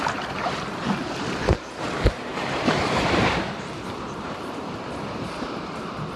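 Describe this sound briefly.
Gulf surf washing in and out on the beach, swelling and fading, with wind buffeting the phone's microphone.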